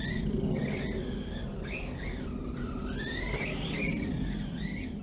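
Brushless electric motor of a Remo Hobby Dinosaurs Master 5 RC monster truck, running on a 3S battery, whining as it drives. The pitch rises and falls over and over with the throttle, over a steady low rumble.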